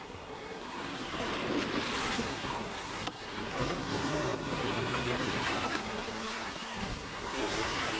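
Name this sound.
ocean waves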